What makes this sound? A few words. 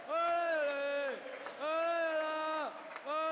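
crowd chant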